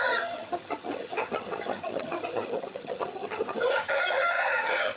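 Roosters crowing and clucking: a loud call right at the start, short clucking calls through the middle, and one long crow of over a second near the end.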